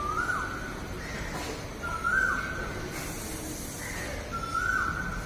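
Cockatiel whistling the same short phrase three times: each phrase rises into a held whistle, then drops away, with fainter higher chirps between them.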